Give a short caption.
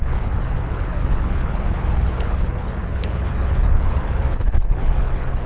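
Light propeller aircraft's piston engine running steadily, a low, even engine sound without pauses.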